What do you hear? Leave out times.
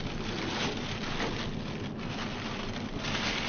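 Thin plastic produce bag crinkling as bananas are put into it and the bag is handled.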